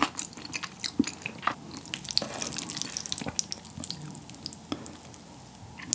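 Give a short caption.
A person slurping up chewy, sauced ramen-style jjolmyeon noodles in loud, short gulps.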